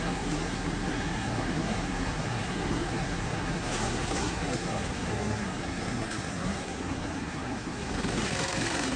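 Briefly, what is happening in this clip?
Interior of a bus on the move: its engine and drivetrain running as a steady low drone.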